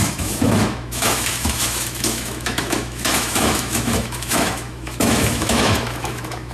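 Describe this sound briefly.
Off-camera kitchen handling noises: a string of knocks, clicks and rustles as items are fetched and set down.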